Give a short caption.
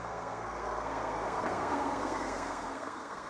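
A car drives up close by.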